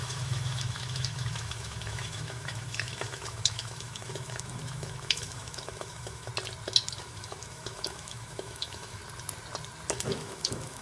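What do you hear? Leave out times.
Egg-dipped potato rolls frying in hot oil in a wok: a sizzle sets in as a roll goes into the oil.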